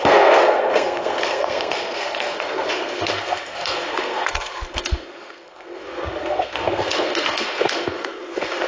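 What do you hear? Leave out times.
Airsoft gunfire in a game.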